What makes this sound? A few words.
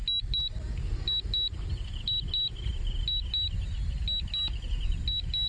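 drone controller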